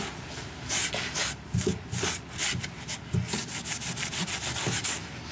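Cloth wiping oil and metal swarf off a steel chainsaw guide bar: a run of quick, irregular rubbing strokes, several a second, starting about half a second in.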